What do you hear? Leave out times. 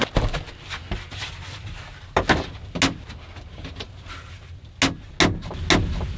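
Rustling and handling sounds of someone moving about inside a pickup's camper shell.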